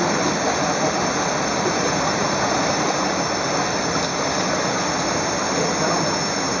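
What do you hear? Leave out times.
Shallow river rushing over rocks: a steady, even rush of water, with a steady high-pitched whine running over it.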